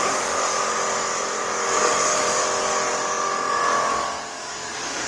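A steady electrical hum with several held tones, fading about four seconds in.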